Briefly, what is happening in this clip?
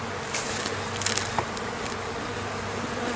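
Honeybees buzzing steadily at the hive.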